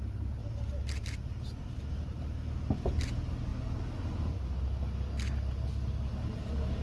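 Steady low rumble of a vehicle engine running, with a few short rustling hisses and a sharp click about two and a half seconds in.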